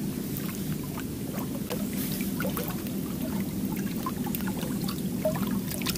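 Lake water lapping faintly among shoreline rocks, with small gurgles and trickles, over a low steady rumble.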